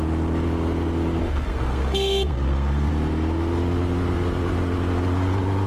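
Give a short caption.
Kawasaki Ninja ZX-10R's inline-four engine with an Akrapovic full-system exhaust, under way.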